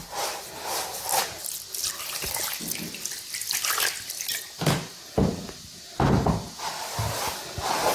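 Water poured onto dry rolled couscous grains in a bowl and worked in by hand: uneven trickles and drips, with the gritty rustle of damp semolina being rubbed between the fingers.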